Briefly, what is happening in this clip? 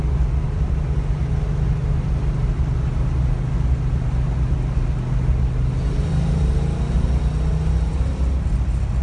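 Fox-body Ford Mustang's 5.0 V8 running under way, heard from inside the cabin as a steady low engine drone over road noise.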